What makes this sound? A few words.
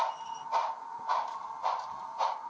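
model train sound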